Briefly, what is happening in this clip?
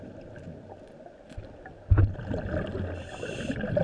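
Scuba diver's regulator breathing heard underwater.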